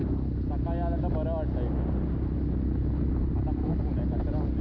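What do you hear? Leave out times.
Motorcycle riding at steady road speed: a continuous engine and wind rumble on the bike-mounted camera, with short snatches of a voice now and then.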